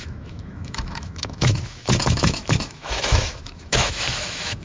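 Roof shingling work: a sharp knock, then four quick sharp clacks, then a scraping hiss near the end that starts suddenly and lasts nearly a second.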